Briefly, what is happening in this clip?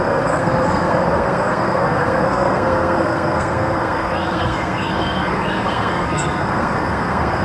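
Outdoor ambience.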